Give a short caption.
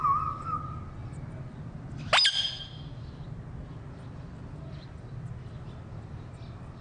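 Indian ringneck parakeets calling.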